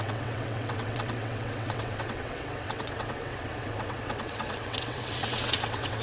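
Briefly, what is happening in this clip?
Car engine running at low speed, heard inside the cabin.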